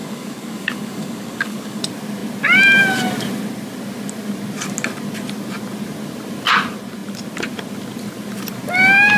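A house cat meowing twice, each meow rising then falling in pitch, about two and a half seconds in and again near the end. In between come light clicks and one sharp snap about six and a half seconds in, from the plastic back cover of a tablet being pried open with a knife.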